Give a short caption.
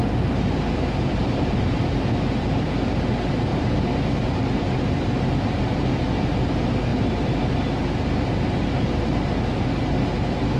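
Steady low rumble inside a car stopped in traffic: the engine idling under the hum of street traffic.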